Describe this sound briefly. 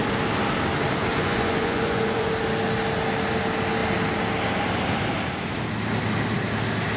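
Claas Lexion 560 combine harvester running under load while threshing windrowed grass for seed: a steady engine drone with a steady higher whine over the rush of the threshing works.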